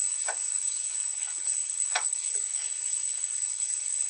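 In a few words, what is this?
whine and knocks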